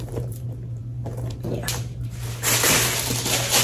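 Crinkling, rustling handling noise as a purse and its wrapping are handled. It is faint and clicky at first and grows dense and loud in the last second and a half.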